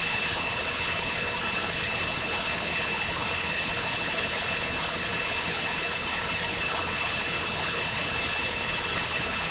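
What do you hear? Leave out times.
Steady hiss with a constant high-pitched whine, unchanging throughout.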